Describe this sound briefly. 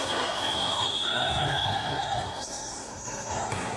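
Basketball bouncing on a wooden gym court during play, with players' voices calling out, echoing in a large sports hall.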